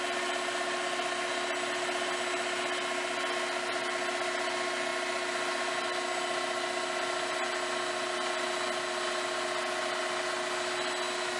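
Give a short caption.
Car engine idling steadily, heard from underneath, with several steady whining tones over its running noise. The crankcase is sealed, with the PCV valve and breather blocked, so blow-by pressurizes it to push oil out of the leak.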